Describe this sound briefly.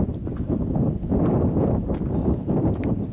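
Strong, gusty mountain wind buffeting the camera's microphone.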